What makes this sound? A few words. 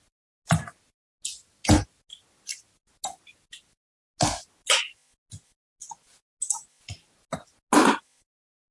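computer mouse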